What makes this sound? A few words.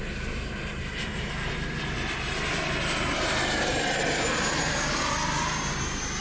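RC jet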